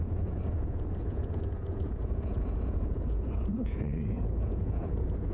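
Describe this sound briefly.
Motorcycle engine running while riding slowly, with steady low noise.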